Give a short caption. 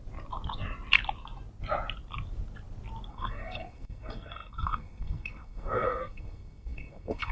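Big League Chew bubble gum being chewed with the mouth open, giving irregular wet smacks and clicks.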